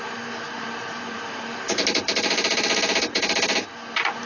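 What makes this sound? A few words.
hammer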